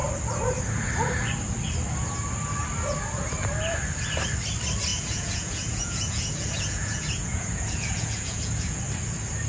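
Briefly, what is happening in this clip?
Outdoor morning ambience: many birds chirping and calling in short scattered notes.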